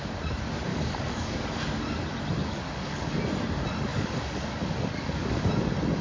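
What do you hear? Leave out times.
Loaded coal cars of a unit coal train rolling along the track: a steady rumble of steel wheels on rail.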